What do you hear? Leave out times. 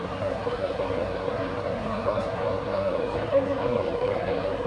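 Virgin Trains East Coast InterCity 225 train with its Class 91 electric locomotive running slowly at the station, giving a steady hum that holds the same pitch and level throughout.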